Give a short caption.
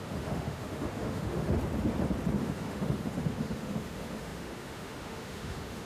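Thunderstorm: steady rain with rolling thunder.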